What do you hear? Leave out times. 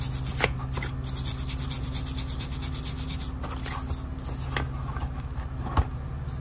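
Hand scrubbing and scraping of crud-caked old grease off a steel front spindle in a tub of dirty cleaning liquid: uneven rubbing strokes with now and then a sharp click of tool on metal, over a steady low hum.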